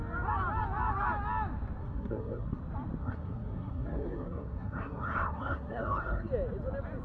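Shouts and calls from players and onlookers across a rugby pitch, scattered and fairly faint, over a steady low rumble.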